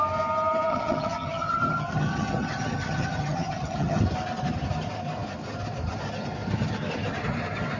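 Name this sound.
vehicle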